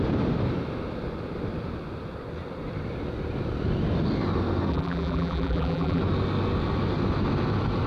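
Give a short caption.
Wind rushing over the microphone with a small motorcycle's engine running underneath while riding on the road.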